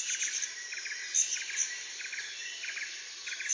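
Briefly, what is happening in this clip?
Birds chirping and calling, with insect-like chirping mixed in: rapid repeated chirps, short trills and quick whistling glides, layered and continuous.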